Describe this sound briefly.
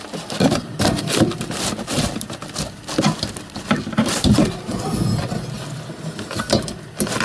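Scattered light taps, knocks and rustling at irregular intervals.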